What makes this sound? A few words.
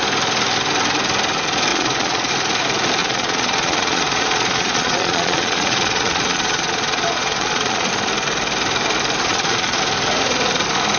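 sewing machine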